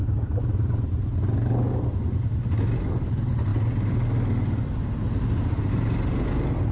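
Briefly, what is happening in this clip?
Quad ATV engine running steadily, heard up close from the rider's seat.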